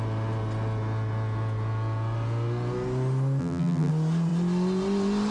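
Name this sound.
car engine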